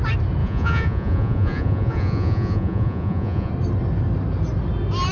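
Road and engine noise inside a moving car's cabin at highway speed: a loud, steady low rumble.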